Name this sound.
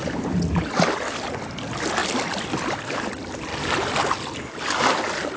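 kayak paddle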